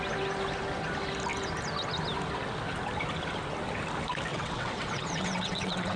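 River water flowing and trickling, with faint bird chirps and a single brief click about four seconds in.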